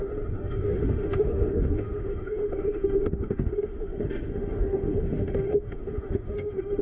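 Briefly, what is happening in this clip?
River water rushing steadily through a small rapid, loud and close.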